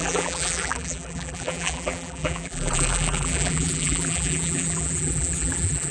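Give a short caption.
Kayak paddling on a river: short splashes of paddle strokes and water slapping the hull.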